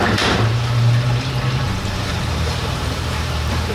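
Room tone: a steady low hum with a faint hiss, its lower part dropping away a little before two seconds in. A short breathy noise comes about half a second in.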